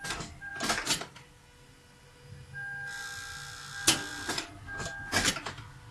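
Sharp clicks from the engine bay of a Toyota Camry with a discharged battery as the key is turned, the engine not cranking, with a faint steady tone that stops and starts between them. The battery voltage sags under each attempt: the earlier reading was only a surface charge.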